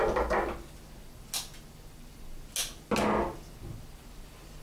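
Flower stems and sprigs of gypsophila rustling and swishing as they are picked up and handled, with a couple of sharp clicks; the loudest swish comes about three seconds in.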